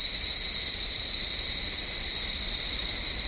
In the woods, Cell phone interference signal, Sound of the waves, traffic sound, The sound of cicadas
2 April 2018, ~14:00